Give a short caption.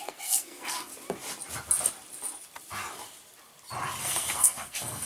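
Two dogs play-wrestling.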